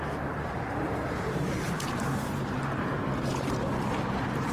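Wind noise on the microphone with a steady low hum underneath, and a couple of faint clicks.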